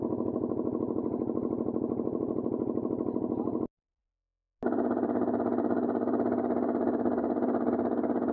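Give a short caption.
Boat engine running steadily with a constant drone.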